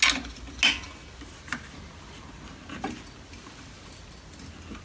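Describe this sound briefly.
Hands adjusting a bench chain grinder on its aluminium mounting bracket: a handful of scattered light clicks and taps.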